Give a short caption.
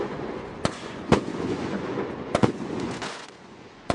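1.3G firework barrage cakes firing: a rapid series of sharp bangs over dense crackling from bursting stars.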